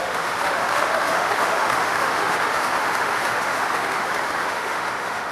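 Audience applause, a dense steady clapping that slowly fades in the last couple of seconds.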